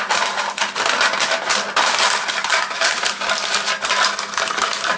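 Sheet of paper being folded, creased and pressed into a metal tin to line it, crackling and rustling in quick irregular clicks.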